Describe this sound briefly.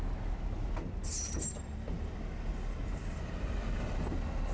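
EMD GP9 diesel-electric locomotive with its 16-cylinder two-stroke 567 engine, heard aboard while the train is moving: a steady low rumble of engine and wheels on rail. Brief high squeals cut through it several times.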